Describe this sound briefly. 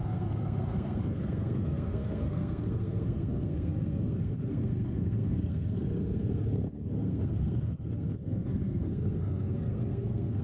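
Yamaha motorcycle engine running through an HTX aftermarket exhaust at low speed. The revs climb and ease with the throttle.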